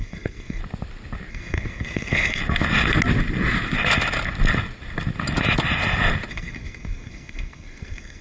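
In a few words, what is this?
boat wake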